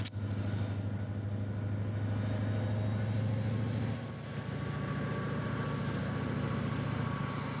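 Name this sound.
diesel locomotive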